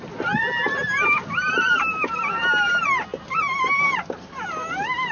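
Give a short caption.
Four-day-old Labrador–Staffordshire cross puppies crying and squealing, many high, arching whines overlapping one after another.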